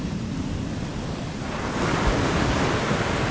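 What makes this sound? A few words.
ocean waves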